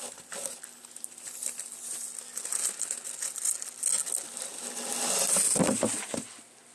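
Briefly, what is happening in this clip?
Rustling and clattering handling noise as a phone is carried and set down.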